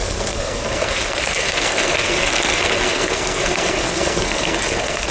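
Evolve Bamboo GT electric mountainboard rolling over grass and dirt: a steady rumble from its pneumatic all-terrain wheels and trucks, with scattered clicks and rattles.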